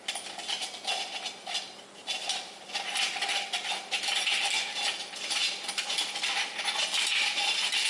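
Glass pendant lampshade being unscrewed by hand from its metal socket fitting: a run of small scraping, clinking sounds of metal grating against glass, which stops just before the end.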